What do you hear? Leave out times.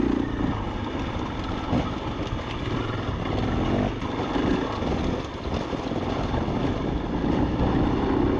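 Dirt bike engine running while riding rough single track.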